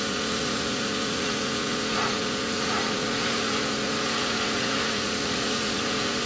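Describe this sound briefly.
Electric pressure washer running steadily: a motor hum under the hiss of the water jet.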